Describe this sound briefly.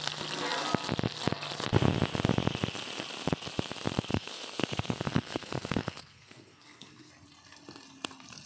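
Green chillies frying in hot oil in an iron kadai.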